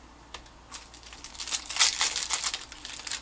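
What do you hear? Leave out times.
Foil trading-card pack wrappers being torn open and crinkled by hand, faint and on and off, in several short spells of crackling.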